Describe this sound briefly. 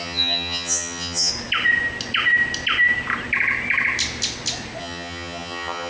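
A songbird singing at night: phrases of rapid repeated notes and short whistles, separated by brief pauses, over a steady low hum.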